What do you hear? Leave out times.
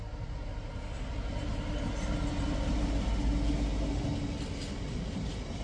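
A Class 66 diesel freight locomotive passes.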